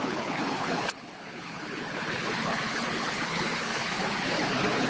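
Steady rushing outdoor background noise, with a sharp click about a second in, after which the noise drops and slowly swells back.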